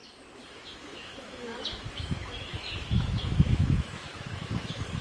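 Birds chirping repeatedly in forest, with short sweeping calls over a steady outdoor hiss, fading up from silence. About two and a half seconds in there is a louder low rumble with thuds, lasting about a second.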